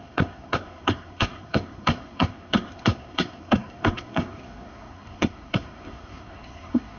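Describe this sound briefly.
Carving axe chopping a banksia wood spoon blank on a chopping stump.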